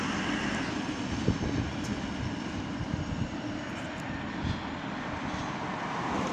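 Freight train rolling away down the track: a steady rumble of wheels on rail, with a sharp knock about one and a half seconds in, slowly fading.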